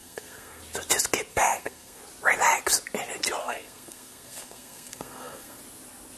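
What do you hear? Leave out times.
Close-miked biting and chewing of a sausage, egg and cheese bagel sandwich, in irregular bursts of wet mouth sounds and crunches.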